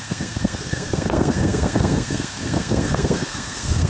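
Storm wind buffeting the microphone in irregular gusts at an open truck window, over the steady noise of heavy rain.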